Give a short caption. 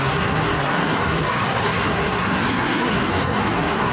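Tracked rice combine harvester (Bimo 102) running steadily as it crawls along on its crawler tracks.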